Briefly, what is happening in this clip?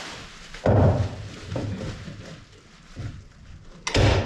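A staple gun firing staples through plastic sheeting into wooden window framing.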